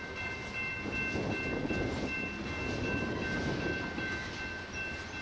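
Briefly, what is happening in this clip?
Freight train of covered hopper cars rolling past: a steady rumble and clatter of steel wheels on the rails, with a steady high-pitched ringing held throughout.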